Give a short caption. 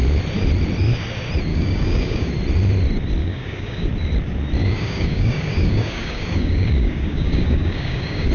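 Heavy wind buffeting on the microphone of a camera carried on a flying model aircraft, with the model's motor whining high above the rumble, its pitch wavering up and down.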